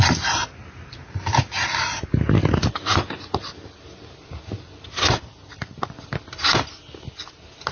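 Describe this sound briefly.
Damascus steel cleaver chopping carrots and cherry tomatoes on a cutting board.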